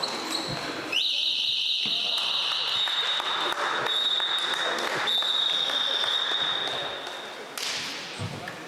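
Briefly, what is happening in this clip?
Futsal play echoing in an indoor sports hall: ball kicks and bounces, shoe squeaks and players' shouts.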